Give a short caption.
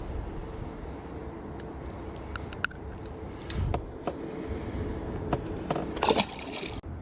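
Steady high insect drone, like crickets, over a low rumble.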